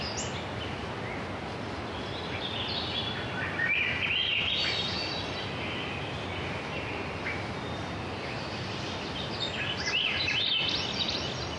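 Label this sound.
bird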